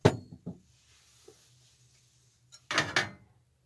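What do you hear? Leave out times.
A stainless steel frying pan and a metal spatula clinking and clattering against each other and the portable stove.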